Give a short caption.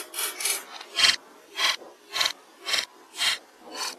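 Wooden poles and branches being handled and fitted by hand.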